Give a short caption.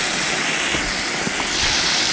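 Crab soy sauce hitting a hot cast-iron saj among frying potato slices, hissing and sizzling as it boils off the metal.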